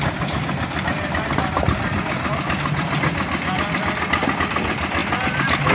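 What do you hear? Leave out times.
A concrete mixer's engine runs steadily, with scattered knocks and clatter from the work.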